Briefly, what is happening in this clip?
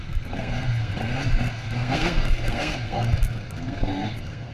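Off-road dirt bike engine ridden hard, its revs rising and falling again and again as the rider works the throttle. Frequent knocks and rattles from the bike over rough ground are mixed in.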